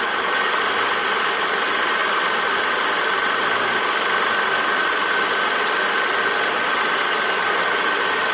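Film projector running: a steady mechanical whir and clatter with a constant high whine, cutting off abruptly near the end.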